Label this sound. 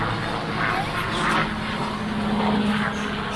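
engine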